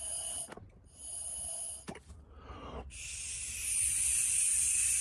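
Air blown by mouth through the EVAP purge valve of a 2017 Ford Explorer Police Interceptor Utility, hissing with a whistling tone: a short blow ending under a second in, another about a second later, then a longer, louder one from about three seconds in. Air passing through the normally closed valve means it is defective, the cause of a P0456 very small EVAP leak code.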